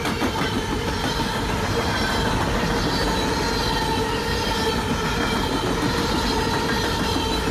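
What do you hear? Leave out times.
Empty coal cars of a CSX unit train rolling past close by at speed: a loud, continuous rhythmic clatter of wheels and trucks, pulsing as each car goes by, with a steady high ringing tone running underneath.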